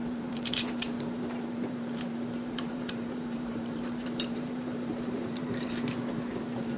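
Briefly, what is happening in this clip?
Steel camshaft retainer plate and its bolts being handled and started on a 5.3 LS engine block, with light metallic clicks and clinks.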